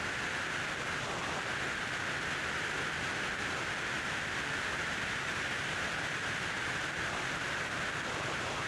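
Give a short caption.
Steady rush of wind noise from a car driving along the road.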